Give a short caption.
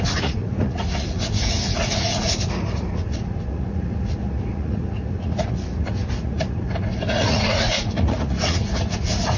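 Fiskars sliding paper trimmer cutting card stock.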